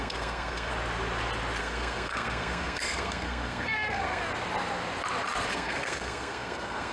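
A cat meows once, a short falling call about four seconds in. Around it come a few faint sharp clicks and crunches of cats chewing dry kibble from a plastic tray.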